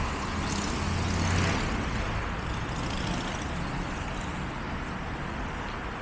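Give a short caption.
Street traffic.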